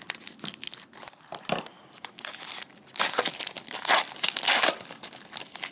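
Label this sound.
card wrapper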